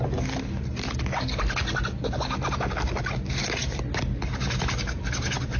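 Trading cards being slid out of a plastic binder sleeve and handled: an irregular run of light scratches and clicks of card against plastic.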